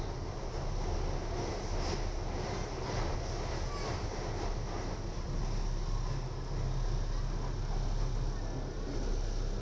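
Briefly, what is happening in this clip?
London Underground train running, heard from inside the carriage: a loud, steady low rumble with rattling and a few clacks.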